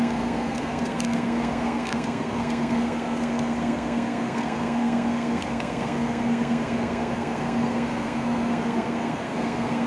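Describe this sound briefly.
An N700A Shinkansen train standing at the platform with its doors open, its onboard equipment giving a steady hum with one low held tone, mixed with the station's background noise.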